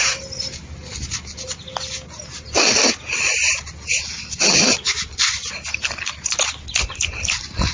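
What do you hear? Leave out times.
Snow crunching and rustling as a plastic toy badger is pushed nose-first through it by hand: a string of faint crackles with a few short, louder noisy bursts.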